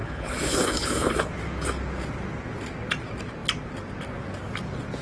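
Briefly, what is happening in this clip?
Close-up chewing and biting of raw fish slices with shredded onion and herbs: wet mouth smacks and many small sharp clicks.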